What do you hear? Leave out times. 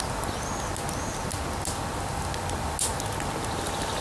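Fire crackling in a metal barrel stove.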